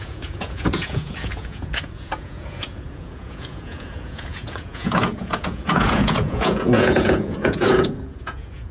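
The body fittings of an old Nissan Patrol being handled: scattered clicks and knocks, then a louder stretch of rattling from about five seconds in that lasts some three seconds.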